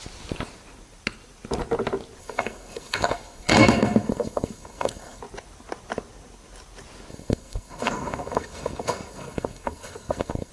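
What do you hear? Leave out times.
Clicks, taps and knocks of hand tools and loose metal parts as the Jabsco oil change pump's electric motor housing is taken apart.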